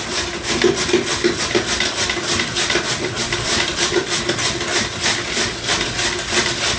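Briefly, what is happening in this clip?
White cabbage being shredded on a handheld mandoline-style shredder into a plastic bowl.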